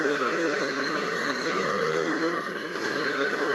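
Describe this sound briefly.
Radio-controlled model wheel loader running as it scoops sand.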